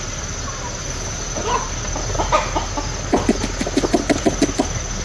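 Domestic chickens clucking: a few soft calls, then a quick run of about nine sharp clucks over a second and a half in the second half.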